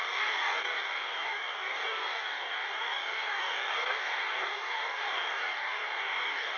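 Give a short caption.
Sony pocket AM radio used as a spirit box, giving a steady hiss of static as its tuning moves across the AM band.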